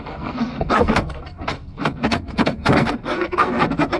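Plastic interior trim of a Citroën Berlingo van being pried and worked loose by hand: a dense run of irregular clicks, knocks and rubbing.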